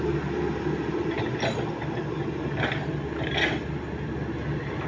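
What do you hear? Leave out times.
Kobelco SK200 hydraulic excavator's diesel engine running steadily under load, with sharp metallic clanks and knocks from the bucket and undercarriage scattered throughout.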